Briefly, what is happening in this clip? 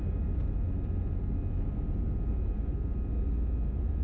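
Cabin noise of an Airbus A320-214 taking off: its CFM56 engines at takeoff thrust, heard from a window seat over the wing, give a loud steady roar with a deep rumble and steady whining tones through the takeoff roll and lift-off.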